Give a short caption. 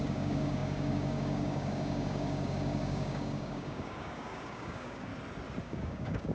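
Steady drone of a Fendt 311 tractor's engine heard from inside the cab.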